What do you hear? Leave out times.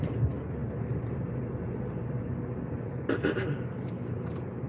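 Steady road and engine hum heard from inside a moving car's cabin.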